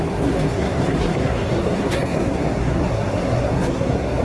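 Packaging-line machinery for boxed welding electrodes running, with a powered roller conveyor carrying the boxes: a steady loud mechanical rumble with a few sharp clicks.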